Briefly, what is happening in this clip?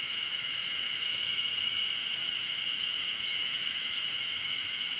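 Steady, high-pitched chorus of insects in a forest, holding one unchanging pitch throughout.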